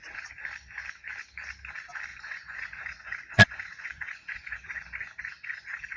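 Busy tenpin bowling alley: a steady rapid clatter of balls, pins and pinsetting machinery, with one sharp loud crack about three and a half seconds in.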